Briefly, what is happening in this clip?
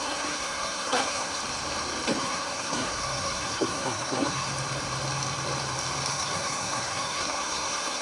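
Mutton tomato gravy in a kadai sizzling softly on its own heat just after the gas is switched off, with a few light clicks.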